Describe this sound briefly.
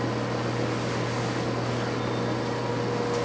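Steady machine hum and hiss in a kitchen, with a faint constant tone held throughout.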